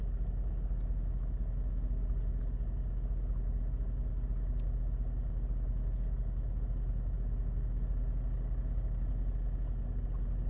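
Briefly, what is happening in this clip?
Semi truck's diesel engine idling, a steady low hum heard inside the cab, with a few faint clicks from hands handling food on a paper towel.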